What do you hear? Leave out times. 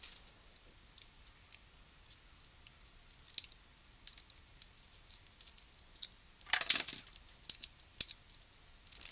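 AAA batteries being handled: scattered light clicks and taps as they knock together and against the meter's case.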